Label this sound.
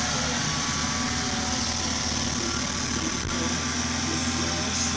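subwoofer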